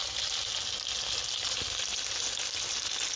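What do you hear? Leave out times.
Chicken leg quarters frying in hot oil in a pan: a steady sizzle thick with fine crackling spatters.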